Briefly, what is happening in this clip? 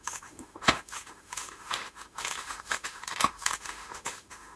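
Packaging being handled and opened: scattered clicks and rustles.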